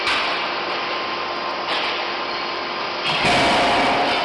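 Steady machine noise from a C92K-25KJ hydraulic die-forging hammer running, with no hammer blows. The noise grows louder and fuller about three seconds in.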